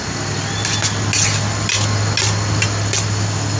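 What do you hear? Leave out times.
A utensil scraping and clinking against a frying pan as rice and chorizo are stirred over a small fire, with irregular sharp clinks when it knocks the pan.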